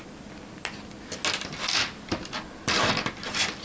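Small 3D-printed plastic parts being snapped and twisted off a printed kit card by hand: a few sharp plastic clicks, the loudest about one and a half seconds in, then brief rustling of the plastic frame being handled.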